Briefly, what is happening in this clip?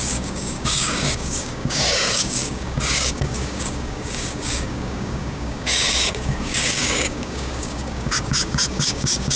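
Felt-tip marker drawing on paper: scattered scratchy strokes.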